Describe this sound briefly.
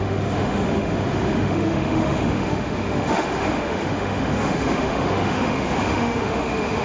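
Rusich 81-740/741 metro train arriving at the platform: steady rolling noise and an electric traction whine that falls in pitch as the train slows.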